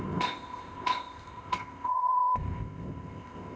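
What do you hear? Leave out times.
Stunt scooter knocking and clattering on a steel park rail, several sharp hits.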